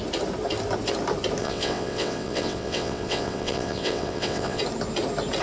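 Electric sewing machine stitching slowly through ribbon: a steady motor hum with the needle mechanism ticking about three times a second.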